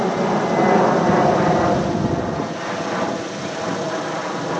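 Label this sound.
engine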